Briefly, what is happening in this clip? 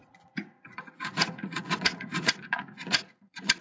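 Chef's knife chopping carrots on a wooden cutting board.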